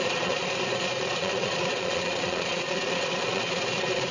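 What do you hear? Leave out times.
Bianco 330SA band saw cutting through square steel tubing: the blade runs steadily through the metal with a continuous rasping hiss, over which a faint whine slowly drops in pitch.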